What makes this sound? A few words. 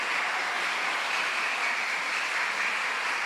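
audience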